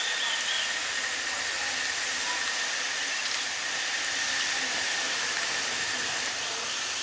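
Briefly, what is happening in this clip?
Steady outdoor background noise with a thin, continuous high tone.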